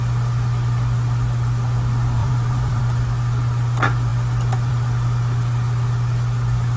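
A steady low hum, with one short click about four seconds in.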